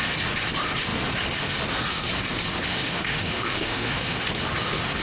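Paper towel rubbing against the side of a spalted beech bowl spinning on a lathe, wiping on sanding sealer: a steady rubbing hiss of the towel on the wood.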